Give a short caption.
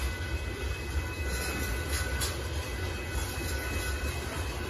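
Gravel-laden hopper cars of a Union Pacific freight train rolling past over a grade crossing: a steady heavy rumble of wheels on the rails, with a faint steady high whine over it and a few light clicks from the wheels over the rail joints.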